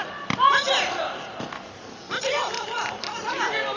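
Commentary voice over hall ambience, with two short thuds from the taekwondo bout, about half a second and one and a half seconds in.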